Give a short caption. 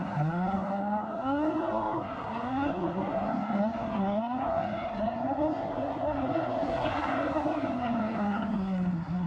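Two drift cars drifting in tandem: their engines rev up and down again and again, two notes rising and falling across each other, over a hiss of spinning tyres with some tyre squeal.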